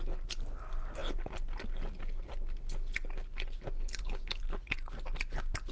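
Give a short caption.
Close-miked eating of raw shrimp and crunchy sides: continuous crunching, biting and chewing, full of small crackling clicks.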